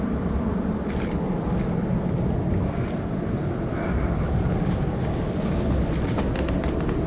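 Steady low wind rumble on the microphone, with a few light crackles near the end.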